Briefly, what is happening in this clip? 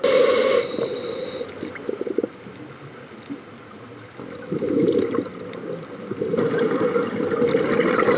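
Scuba diver breathing through a regulator underwater.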